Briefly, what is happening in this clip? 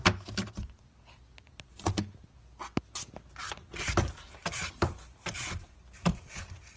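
Cat moving about inside a cardboard box: irregular scratches, rubs and soft thumps on the cardboard, coming in clusters with short pauses between them.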